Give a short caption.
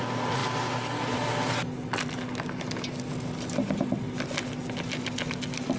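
A silicone spatula stirs sticky caramel-coated pecans in a bowl on a hot plate.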